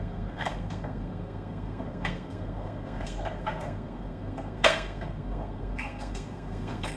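Safety padlock, tag and plastic plug lockout cover being handled and fitted together: scattered small clicks and light knocks, with one sharp click about four and a half seconds in.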